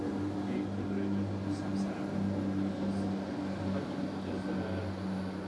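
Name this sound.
machine hum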